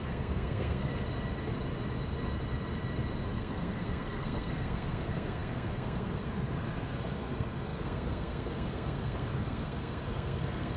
Yonge St, Toronto, ON, Canada - Yonge street crossing / stranded train
Yonge street crossing with two stranded trains.
Uši Pro + ZoomH6
Ontario, Canada, 28 November 2021, 08:25